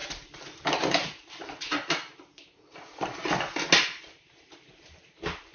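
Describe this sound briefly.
Wooden boards and tools being handled on top of a kitchen cabinet: irregular clatter and scraping in several short bursts.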